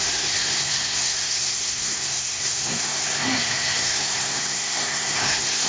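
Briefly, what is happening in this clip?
Zillertalbahn narrow-gauge steam locomotive letting off steam.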